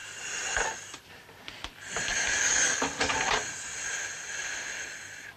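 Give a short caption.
A person's hissing, rasping breaths: several short ones.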